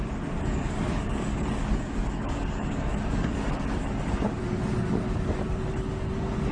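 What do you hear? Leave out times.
Steady engine and road noise of a vehicle driving at speed, heard from inside its cabin.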